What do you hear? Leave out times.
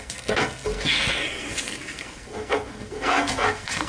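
Rubber-gloved hands handling things on a tabletop: rubbing and scraping, with a few sharp knocks and clicks, as of wood and a plastic tub.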